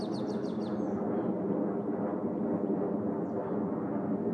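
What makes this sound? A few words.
bird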